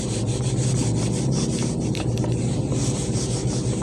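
Whiteboard duster rubbed back and forth across a whiteboard to wipe it clean: a steady scrubbing that stops near the end.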